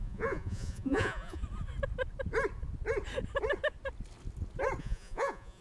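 A dog barking over and over at a stick in the water, short high barks about two a second, with a quicker run of smaller yips in the middle.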